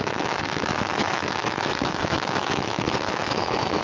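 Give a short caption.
Dense, continuous crackle of many firecrackers going off at once, with scattered sharper pops.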